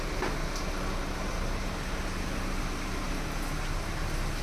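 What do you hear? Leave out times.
Steady rushing of a roof-mounted air-conditioner's blowers inside a Maruti Eeco van's cabin, over a low steady hum.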